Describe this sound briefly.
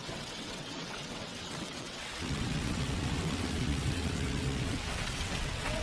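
Torrential rain pouring down in a storm, a steady loud hiss.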